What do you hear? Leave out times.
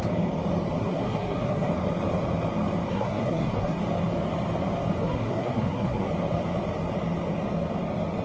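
Homemade propane forge burner: gas rushing as it is lit with a hand torch.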